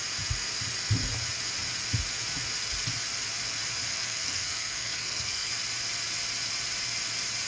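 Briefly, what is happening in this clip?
LEGO Technic Power Functions electric motors running the model's four-wheel-drive gear train, a steady high whine of motors and meshing plastic gears.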